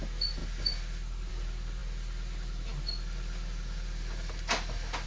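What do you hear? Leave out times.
Rover 214i's 1.4 K-series petrol engine idling steadily, heard from inside the cabin, while the steering wheel is turned from lock to lock to bleed air out of the power-steering system.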